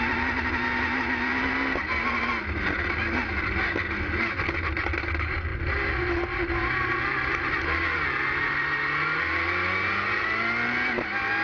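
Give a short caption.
Citroën Saxo S1600 rally car's 1.6-litre four-cylinder engine heard from inside the cabin, revving hard and changing up and down through the gears. The pitch climbs repeatedly and drops sharply at each shift or lift.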